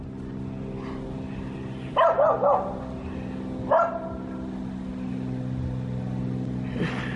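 A dog barks three times in quick succession about two seconds in, then once more about a second later, over the steady hum of a small tractor's engine running, which grows a little louder in the second half.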